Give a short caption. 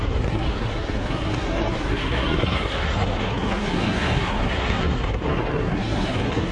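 Go-kart engine running hard on track, its pitch climbing and falling several times as it accelerates and slows.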